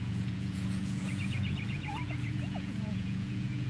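A small bird's rapid trill of about nine high notes a little over a second in, followed by a few short whistled calls, over a steady low hum.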